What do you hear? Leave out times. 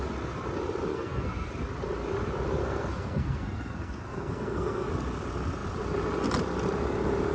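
Motor scooter being ridden along a rough road: its engine drones and wavers in pitch with the throttle, under steady wind buffeting on the microphone.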